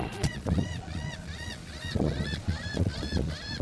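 Laughing gulls calling in a continuous run of short arched cries, about three a second, with a few soft low thuds underneath.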